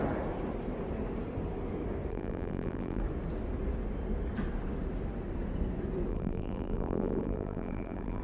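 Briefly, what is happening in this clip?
Metro station noise: a steady rumble of running rail and escalator machinery.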